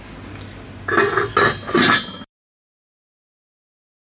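Stainless steel cooking pot and its lid clinking: a few sharp metal clinks with a short ring. The sound then cuts off to dead silence about two and a half seconds in.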